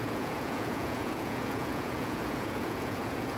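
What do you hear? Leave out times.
Steady rain falling, with muddy runoff water rushing down a hillside channel, an even hiss that does not let up.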